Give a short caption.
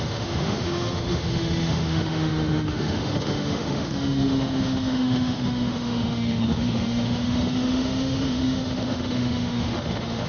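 Bajaj Dominar 250's single-cylinder engine running hard under throttle in third gear, its note slowly rising and falling several times as the revs climb and ease off. Heavy wind rushes over the microphone at road speed.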